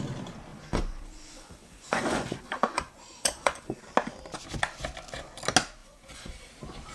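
Small metal screws and drawer hardware clinking and tapping against the wooden bottom and sides of a cabinet drawer as they are handled: a dull knock about half a second in, then a run of sharp irregular clicks.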